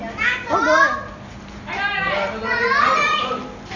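Children's voices talking and calling out excitedly in two short stretches, over a faint steady low hum.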